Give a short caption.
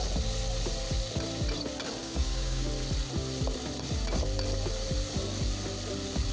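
Ground chili and shallot spice paste sizzling in a little hot oil in an aluminium wok, stirred steadily with a metal spatula that scrapes and clicks against the pan.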